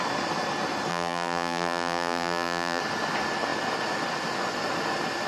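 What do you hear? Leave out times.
Used-oil stove burner running with a steady rushing noise of the flame and its air feed, with a faint steady whine.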